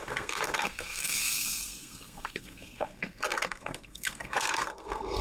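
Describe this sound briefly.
Close-miked eating sounds.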